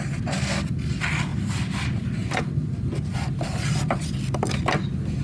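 Wooden ruler moved over drawing paper and a conté crayon drawn along its edge: soft scraping and rubbing with a few sharp ticks, the loudest about four and a half seconds in, over a low steady hum.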